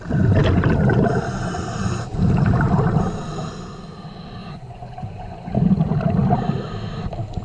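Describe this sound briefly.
Diver breathing underwater through a Brownies Third Lung hookah regulator.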